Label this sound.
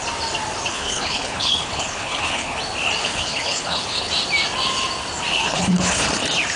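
birds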